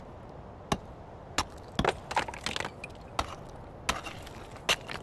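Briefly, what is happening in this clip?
A string of stone impacts, one after another: sharp cracks and knocks of stone striking stone, some breaking apart in a short crumbling spill of fragments, over a steady background ambience.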